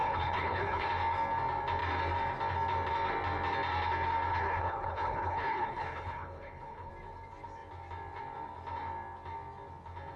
Chorillo Miraflores Valley, wind 35km/h, (ZOOM F1, stereo contact mice on fence)
The Miraflores Valley was one of the most important lithic sources of raw materials (tuff and silicified tuff) for the production of stone tools at the Isla Grande de Tierra del Fuego region. Recent archaeological research showed that the materials were transported up to 320 km away and also off shore. These rocks were recorded in archeological contexts of several small islands in the Strait ofMagellan and on the coasts of continental Patagonia, suggesting some level of interaction between terrestrial and maritime
hunter-gatherers dating back 4000-3000 years.
Región de Magallanes y de la Antártica Chilena, Chile